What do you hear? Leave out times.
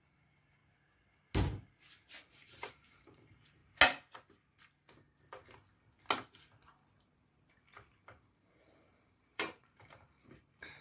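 Cookware and utensils clinking and knocking in a kitchen as chicken goes into the pot to sauté.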